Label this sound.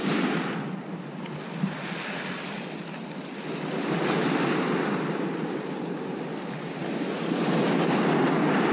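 waves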